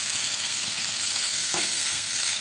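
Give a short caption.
A kitchen knife chopping green pepper on a wooden cutting board.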